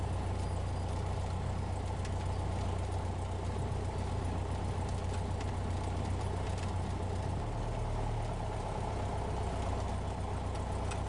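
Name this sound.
airplane engine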